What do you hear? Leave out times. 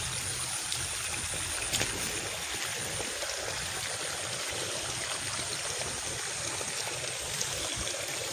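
Water trickling and running in flooded rice paddies.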